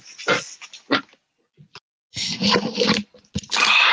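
A dog chewing on a book: a few sharp, irregular crunches, then denser chewing and crunching through the second half. A headset being handled against the microphone adds a burst of rustling near the end.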